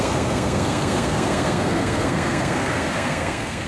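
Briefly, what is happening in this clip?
Rough, storm-churned sea surf after a typhoon, waves breaking and washing up a sandy beach.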